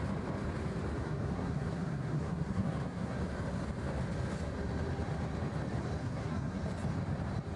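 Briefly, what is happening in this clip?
Freight cars of a manifest train rolling past close by: a steady, loud rumble of steel wheels on rail with clickety-clack over the joints, and wheel squeal at times.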